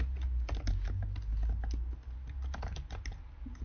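Typing on a computer keyboard: a quick, uneven run of key clicks over a low, steady hum.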